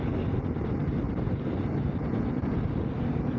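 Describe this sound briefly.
Steady wind rush with engine and road noise from a motorcycle being ridden at road speed, picked up on the rider's microphone. It is an even, unbroken roar, heaviest in the low end.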